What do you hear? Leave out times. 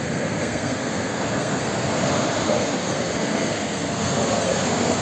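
Sea surf breaking on the beach, with wind on the microphone.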